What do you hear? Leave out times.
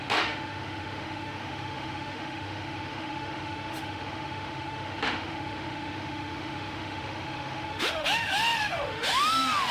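Pneumatic angle grinder grinding a steel pipe, its pitch rising and falling under load.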